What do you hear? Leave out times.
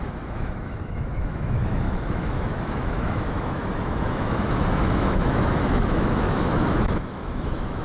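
Airflow rushing over the onboard camera microphone of a model aircraft in flight, a steady roar that swells and eases with the manoeuvres.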